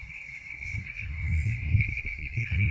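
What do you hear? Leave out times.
Steady, high insect trilling at one unchanging pitch, with an uneven low rumble underneath.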